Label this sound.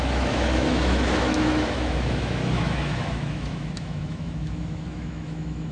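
wood router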